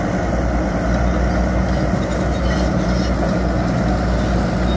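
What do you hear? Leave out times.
Heavy diesel engines of Komatsu D85A-18 crawler bulldozers running steadily under load as they push earth with their blades.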